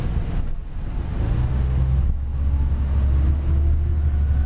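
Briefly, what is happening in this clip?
Interior sound of a Flyer DE41-LF diesel-electric hybrid city bus under way: a steady low diesel drone with the electric drive's whine gliding down as the bus slows and climbing again as it picks up speed.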